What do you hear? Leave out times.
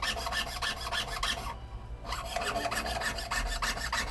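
Jeweller's piercing saw cutting sheet metal on a wooden bench pin.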